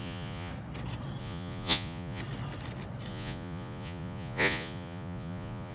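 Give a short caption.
Grey plastic parts of a 1/72 Airfix Dornier Do 217J-1 model kit being handled: scattered sharp clicks and taps as the hard plastic pieces knock together and are set down on a cutting mat, with a few longer scraping sounds early on.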